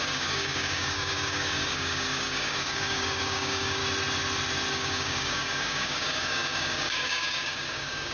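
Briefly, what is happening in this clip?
Bench grinder's abrasive wheel grinding a steel motorcycle wheel rim: a steady motor hum under a high hiss of metal being ground.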